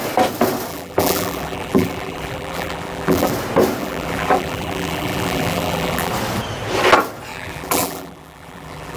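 Wooden boards knocking against each other and against a plywood sheet as lumber is set down and pushed into a frame: a series of irregular sharp knocks, the loudest about six and a half seconds in.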